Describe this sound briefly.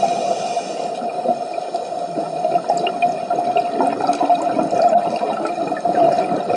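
Underwater sound of scuba divers breathing through their regulators: exhaled bubbles rushing and gurgling continuously, over a steady mid-pitched hum.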